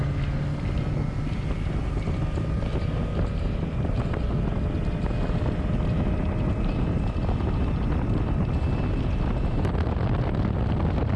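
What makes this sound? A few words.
outboard motor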